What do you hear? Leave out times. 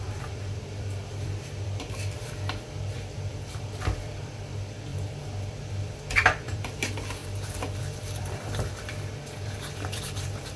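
Hands folding banana leaves around grated cassava for suman: scattered light rustles and small clicks of leaf and utensils.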